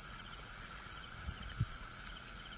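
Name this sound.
cricket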